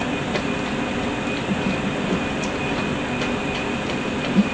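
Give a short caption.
An Afghan hound eating from a plate right next to the microphone.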